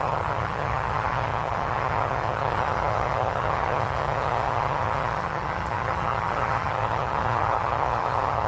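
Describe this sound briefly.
New Holland T7060 tractor's six-cylinder diesel engine running steadily under load while pulling a reversible plough through the soil.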